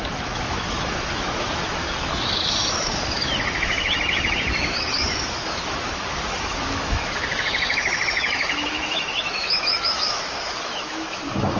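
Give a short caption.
Nature-sound soundscape.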